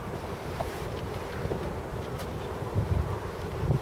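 Steady outdoor background noise with low rumbling gusts of wind on the microphone, strongest near the end, and a few faint ticks.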